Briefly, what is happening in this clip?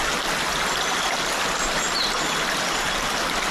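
Shallow mountain stream flowing steadily over stones.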